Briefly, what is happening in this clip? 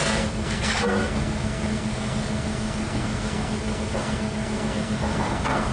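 A steady machine hum.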